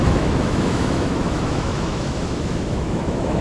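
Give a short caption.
Surf washing up a sand beach, a steady wash of breaking waves, with wind noise on the microphone.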